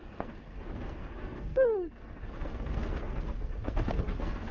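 Mountain bike rolling fast down a dirt trail, heard from a helmet-mounted action camera: a rumble of tyres and wind with the clatter of the chain and frame over rough ground, growing louder toward the end. About one and a half seconds in, the rider gives one short falling 'whoo'.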